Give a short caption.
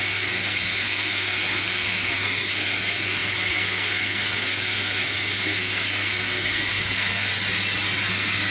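Hotpoint front-loading washing machine running with its drum turning.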